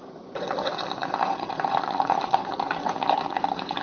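Keurig K-Supreme Plus pod coffee maker brewing: coffee streams and splashes into a glass mug over a faint steady hum from the machine. It starts about half a second in, after a brief quiet.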